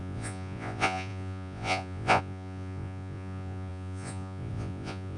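Raw peeled shrimp dropped into a plastic food processor bowl onto ice cubes: a handful of sharp clicks and taps against the bowl, the loudest about two seconds in. The processor's motor is not running yet.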